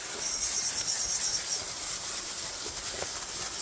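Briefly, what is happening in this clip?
Garden hose spray nozzle jetting water onto a lawn mower's muffler, rinsing the degreaser off it.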